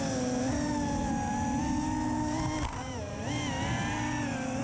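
FPV quadcopter's electric motors and propellers whining, heard from the onboard camera, the pitch of the whine rising and falling as the throttle changes.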